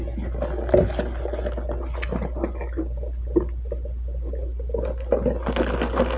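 Close-up mouth sounds of someone eating: chewing food, and sipping a drink through a straw partway through, as small wet irregular clicks.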